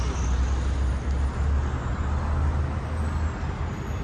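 City street traffic: a motor vehicle's low rumble over steady road noise, easing after about three and a half seconds as it passes.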